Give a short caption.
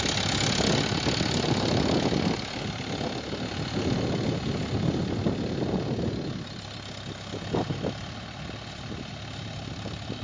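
Mahindra Yuvo 575 DI tractor's four-cylinder diesel engine running steadily under load while pulling a tine cultivator through the soil.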